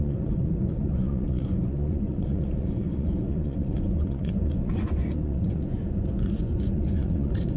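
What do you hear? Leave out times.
A person eating fries, with faint chewing and small mouth clicks over a steady low rumble.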